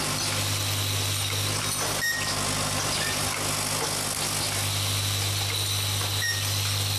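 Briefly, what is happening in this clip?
Automatic pin-button making machine running: a steady mechanical hum.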